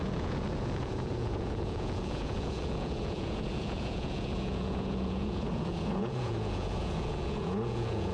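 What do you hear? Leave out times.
The 1970 Porsche 914-4 race car's built 1.7-litre air-cooled flat-four, with straight-piped headers, driven hard.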